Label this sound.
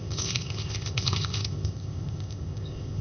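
syringe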